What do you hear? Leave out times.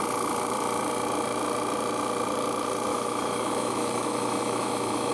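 Robinair RG3 refrigerant recovery machine running with a steady, even hum, pulling the last of the R134a out of a car's A/C system, which has gone flat to zero on the gauges.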